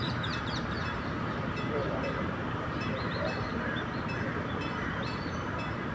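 Birds chirping a few times over the steady running noise of a Sri Lanka Railways S10 diesel multiple unit.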